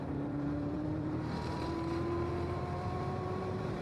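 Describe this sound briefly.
Chevrolet Corvette Z06's supercharged 6.2-litre V8 pulling in third gear at track speed, heard from inside the cabin over steady tyre and wind noise.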